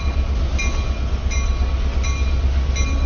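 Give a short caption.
A slow-moving freight train during switching, with a low steady rumble from the locomotive and rolling cars.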